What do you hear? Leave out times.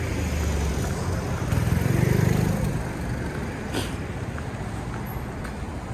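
Outdoor street ambience.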